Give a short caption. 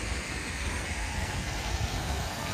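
Fountain jets splashing into a shallow pool: a steady hiss of falling water.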